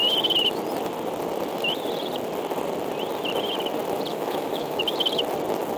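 Bald eagle chicks peeping in short high chirps, about five of them spaced a second or so apart, while begging to be fed, over a steady background hiss.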